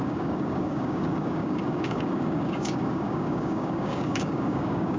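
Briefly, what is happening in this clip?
Steady cabin noise inside an airliner in flight: the even rush of airflow and jet engines, heavy in the low-mid range, with a few faint clicks.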